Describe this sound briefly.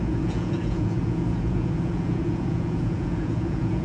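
Steady cabin drone of a Boeing 737 airliner in flight, with its engine and airflow noise holding at one even level and a constant low hum underneath.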